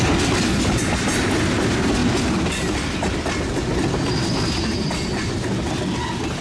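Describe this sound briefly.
HO scale model train running over a trestle bridge on a model railroad layout: a steady rolling rumble with fast fine clicking from the wheels on the track.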